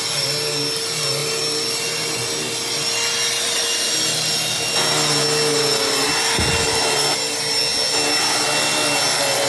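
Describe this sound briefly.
Dirt Devil SD12000 corded hand vacuum running steadily on carpeted stairs: a constant motor whine over suction hiss, shifting a little in level as the nozzle is worked across the carpet.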